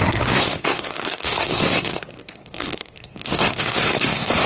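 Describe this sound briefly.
Plastic packaging crinkling and rustling as clothing in plastic bags is unpacked from a parcel.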